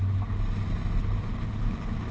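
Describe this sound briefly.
A car driving steadily along a road, heard from a camera mounted outside on its body: a constant low drone of engine and tyres under a steady rush of wind on the microphone.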